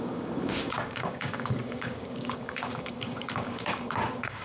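Warm cream mixture poured into a stainless steel bowl of baked potato, then a spoon stirring and mashing the potato. There are wet squishing sounds and irregular clicks of the spoon against the metal bowl from about a second in.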